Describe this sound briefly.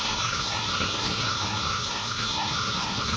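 Emergency-vehicle siren sounding a fast yelp.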